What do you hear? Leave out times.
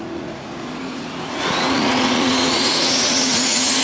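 Turbocharged diesel engine of a super stock pulling tractor.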